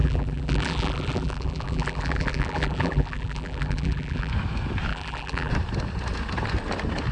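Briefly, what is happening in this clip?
Mountain bike rolling fast down a dry dirt and gravel trail: tyres crunching over the surface and the bike rattling and knocking over bumps, under heavy wind rumble on the microphone.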